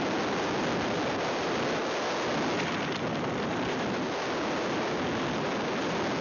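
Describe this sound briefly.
Steady, loud rush of freefall wind across the camera microphone, an even noise with no engine tone or voices.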